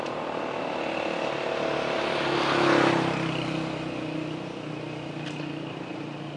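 Motor vehicle engine running steadily, with a vehicle passing that swells to its loudest about two and a half seconds in and then fades.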